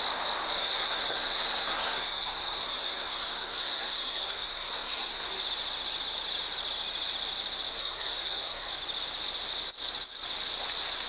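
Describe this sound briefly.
Steady high chirring of insects, a continuous shrill trill.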